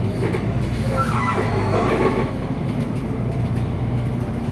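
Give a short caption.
City bus on the move, heard from inside the passenger cabin: a steady low engine and road drone.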